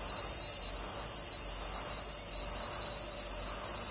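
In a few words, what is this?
bus engine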